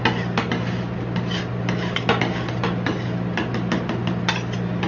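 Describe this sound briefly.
Metal spatulas chopping, tapping and scraping ice cream mix on the frozen steel plate of a rolled-ice-cream machine.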